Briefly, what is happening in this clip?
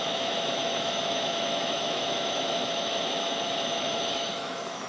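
Makita DVC150L vacuum cleaner running on mains power: its motor spins up to a steady whine with rushing air.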